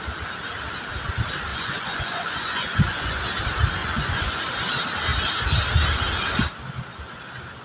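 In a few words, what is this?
insects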